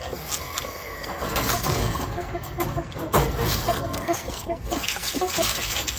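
Hens clucking softly and repeatedly in the background, with faint crunching clicks of a rabbit chewing a homemade grain feed cake.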